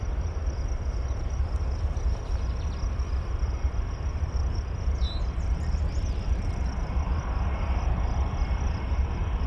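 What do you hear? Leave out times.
Steady high trilling of insects in the grass, over a low rumble from an approaching diesel freight train coming down the grade.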